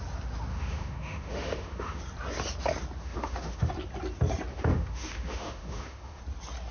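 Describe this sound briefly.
Two American bully dogs tugging against each other on a rope toy, making a run of short, sharp sounds.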